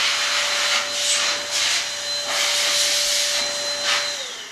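Handheld electric dust blower running at full speed, blowing dust off a graphics card: a steady rush of air over a high motor whine. A little past four seconds in it is switched off, and the whine drops in pitch and fades as the motor spins down.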